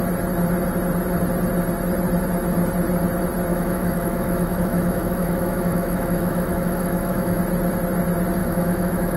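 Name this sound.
drone motor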